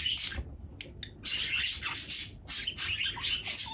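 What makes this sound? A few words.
budgerigar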